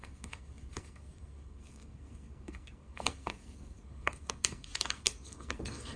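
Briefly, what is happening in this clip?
Small plastic spoon stirring and scraping powder and water in a plastic candy-kit tray: a rapid scratchy rasping in two long spells.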